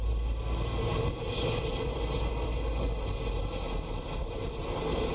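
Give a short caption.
CB radio receiver putting out steady static through its speaker.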